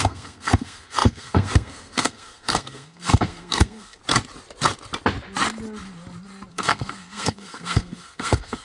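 Steel shovel scraping into a pile of cement mortar and knocking against a metal bucket as the mortar is shovelled in, in quick irregular scrapes and clinks, two or three a second.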